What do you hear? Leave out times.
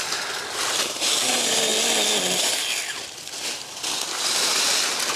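Small Stihl 4-inch battery pruning saw cutting saplings and brush.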